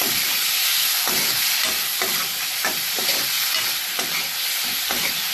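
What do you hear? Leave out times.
Onions, green chillies and tomato sizzling in hot oil in an aluminium kadai, frying the masala for egg bhurji.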